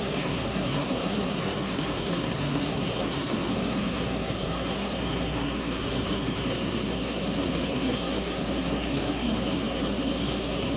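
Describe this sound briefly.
Woodland Mills HM122 portable bandsaw mill's gas engine running steadily while the band blade saws a slab off a pecan log.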